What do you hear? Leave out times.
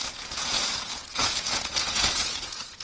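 Clear plastic packaging crinkling and rustling in spells as a bagged scarf is handled and pulled out.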